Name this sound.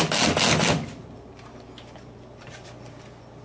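power screwdriver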